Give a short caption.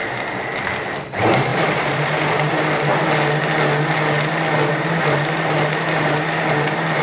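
OmniBlend high-power blender running, liquefying grapes into juice.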